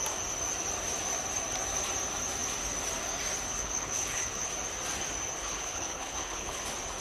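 Steady mechanical din of an indoor wholesale produce market hall, with a constant high-pitched whine over it.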